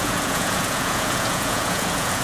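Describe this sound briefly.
Heavy rain falling steadily in a thunderstorm.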